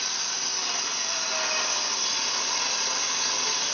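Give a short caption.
A power tool running continuously in a woodshop: a loud, unbroken rasping hiss with slow sweeping shifts in tone and no stroke-by-stroke rhythm.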